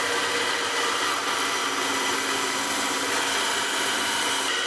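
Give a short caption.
A compact trim router cuts along the edge of a douglas fir board.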